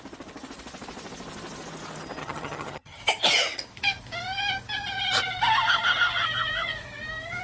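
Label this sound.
cat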